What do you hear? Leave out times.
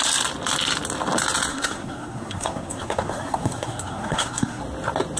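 A dog nosing a plastic treat-dispensing ball about on a wooden floor: scattered clicks and knocks from the ball and the kibble inside it.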